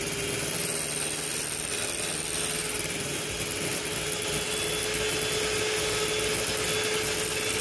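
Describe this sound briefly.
Electric hand mixer running steadily, its beaters whipping cream in a glass bowl.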